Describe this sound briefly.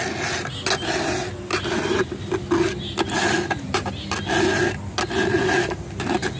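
A round chainsaw file in a wooden handle rasps across the cutters of a chainsaw chain in steady repeated strokes, hand-sharpening the chain.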